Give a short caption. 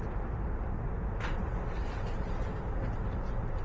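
Steady low rumble of a running vehicle.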